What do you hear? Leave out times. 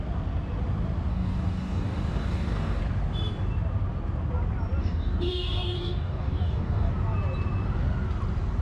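Busy street traffic of auto-rickshaws and scooters running, with vehicle horns tooting in short beeps several times and voices of passers-by.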